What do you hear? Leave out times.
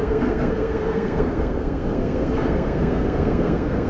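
St. Petersburg metro train heard from inside the carriage.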